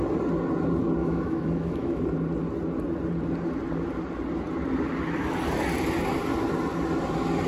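Ride along a road on a two-wheeler, heard from the handlebars: wind rumbling on the microphone under a steady droning hum. A passing car swells in and fades away near the end.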